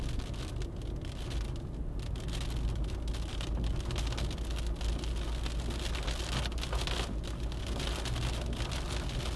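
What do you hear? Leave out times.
Car driving on a road, heard from inside the cabin: a steady low engine and road rumble under a hiss of tyre and wind noise, the hiss dipping briefly now and then.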